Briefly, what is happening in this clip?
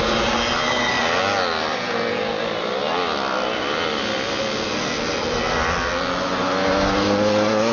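Small two-stroke racing-kart engine buzzing, its pitch wavering up and down.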